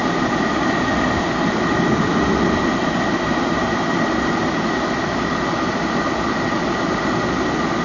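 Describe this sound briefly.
Water boiling hard in an electric kettle, a continuous rushing bubble.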